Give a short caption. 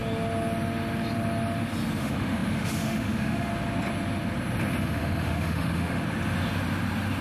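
Hitachi Zaxis 350H excavator's diesel engine running under load as it digs and loads soil, with a steady high whine over the engine note.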